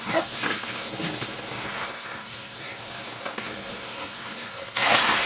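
Cauldron of grape must boiling hard over a wood fire and foaming up after pekmez earth has been stirred in to take out its sourness, with a steady seething hiss. About four and a half seconds in, a sudden much louder hiss lasts about a second.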